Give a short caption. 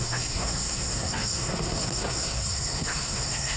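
Utility knife cutting through corrugated cardboard: faint scratchy scraping and small clicks as the blade works a handle hole into the box, over a steady high-pitched insect drone.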